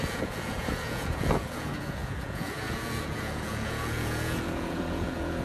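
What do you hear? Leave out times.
Motor scooter engine running at a fairly steady throttle while the scooter is held up on its rear wheel in a wheelie.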